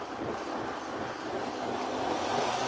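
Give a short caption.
Countertop blender running steadily, grinding the cooked chiles into the pozole's chile sauce.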